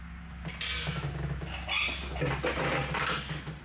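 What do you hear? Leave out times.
Metal clanking and rattling from a shop engine hoist holding a two-post car lift column as it is handled on a concrete floor, over a steady low hum.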